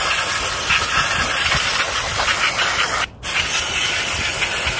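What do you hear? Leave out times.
Aerosol brake cleaner spraying onto a bare rear wheel hub. A short burst comes first.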